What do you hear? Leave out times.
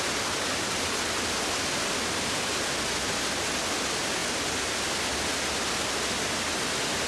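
Waterfall pouring over rock ledges: a steady, loud rush of water.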